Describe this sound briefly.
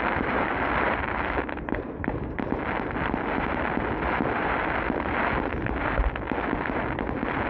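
Fireworks display: aerial shells bursting in rapid, overlapping bangs over a continuous crackle.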